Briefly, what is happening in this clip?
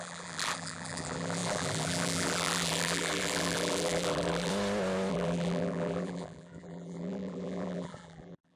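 Rally car driven hard on a gravel road, its engine note climbing and dropping through gear changes as it approaches.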